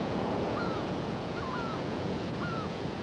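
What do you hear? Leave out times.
Heavy ocean surf: waves breaking and churning continuously, with wind.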